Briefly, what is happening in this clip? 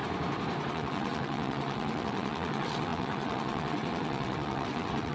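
Concrete mixer machine running steadily: its engine and turning drum make a continuous mechanical noise.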